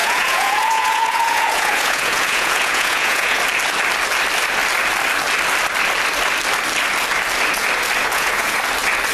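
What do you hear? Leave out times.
An audience applauding steadily.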